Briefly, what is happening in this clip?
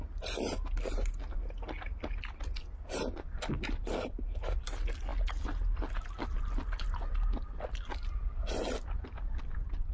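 Close-up eating sounds of a person slurping noodles and chewing them wetly.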